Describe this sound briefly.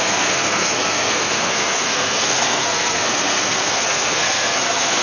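Heavy monsoon rain falling hard and steadily, a dense even hiss of rain on surfaces, with runoff pouring from an overhead awning.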